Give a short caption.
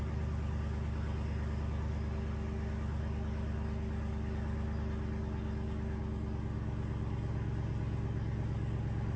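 Jeep Wrangler Rubicon engine idling steadily.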